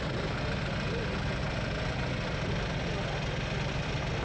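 Vehicle engine idling with a steady low rumble, with faint voices of people in the background.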